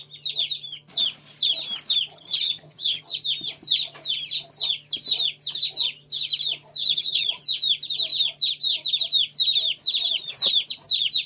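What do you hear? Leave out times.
A brood of young Aseel chicks peeping without pause.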